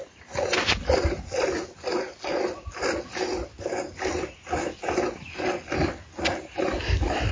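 Milk squirting into a plastic jug as a cow is milked by hand, in even spurts about two to three a second. A low rumble comes in near the end.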